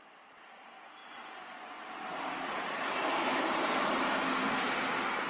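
A passing vehicle: its road noise swells over a few seconds, peaks about two-thirds of the way through, and fades away.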